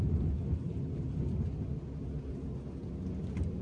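Airbus A380 takeoff roll heard from inside the passenger cabin: a steady, heavy low rumble of the engines at takeoff thrust and the wheels running on the runway as the aircraft accelerates.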